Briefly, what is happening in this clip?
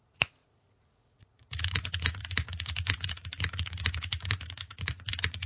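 Fast two-handed typing on a mechanical keyboard fitted with unlubricated Huano RAW linear switches (PA66 nylon housings, POM stems).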